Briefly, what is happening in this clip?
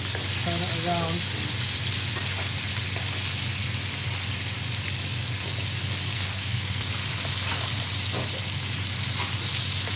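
Chicken pieces sizzling as they shallow-fry in oil in a non-stick frying pan, with a metal spoon now and then clicking and scraping against the pan as the pieces are turned. A steady low hum runs underneath.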